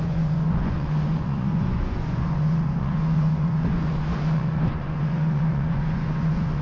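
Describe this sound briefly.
A boat's outboard motor running steadily at cruising speed, a constant low hum, with a rush of wind and water as the hull moves.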